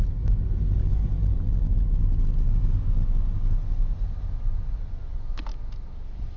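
Steady low rumble of a car moving slowly, heard from inside the cabin, easing a little near the end.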